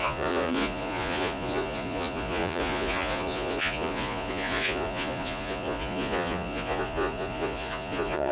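Close-up eating sounds: chewing a mouthful of cheese- and sour-cream-covered tortilla chips, with wet mouth sounds and a few sharp clicks. Two short hums from the eater near the end.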